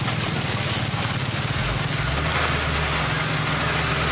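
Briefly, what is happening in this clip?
Mitsubishi Fuso 220 PS self-loader truck's diesel engine running steadily as the truck moves slowly with an excavator on its deck. The engine note changes a few times along the way.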